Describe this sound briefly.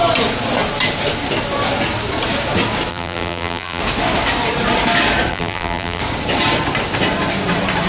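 A metal spatula scrapes and clanks against a steel wok over a steady sizzle as Hokkien mee noodles are stir-fried.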